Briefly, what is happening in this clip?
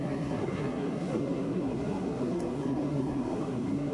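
A Kanto Railway Joso Line diesel railcar heard from inside the car: engine and wheel noise as it runs and pulls into a station.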